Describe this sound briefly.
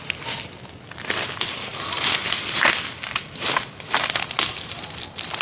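Footsteps rustling and crunching through dry grass, stalks and fallen leaves, in uneven steps with a sharper crackle now and then.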